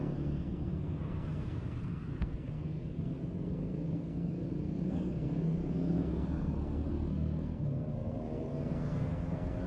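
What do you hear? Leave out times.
Road traffic heard while cycling.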